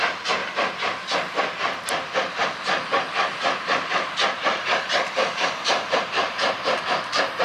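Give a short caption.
Steam locomotive working a long freight train.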